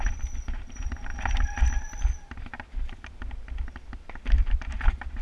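Mountain bike rattling down a rough dirt trail: the chain and frame clatter in quick irregular knocks over roots and rocks, with wind rumbling on the helmet-mounted camera's microphone. A thin high squeal sounds for about two and a half seconds near the start.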